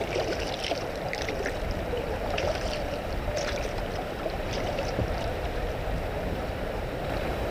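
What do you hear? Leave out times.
Kayak paddle strokes dipping and splashing in flowing river water.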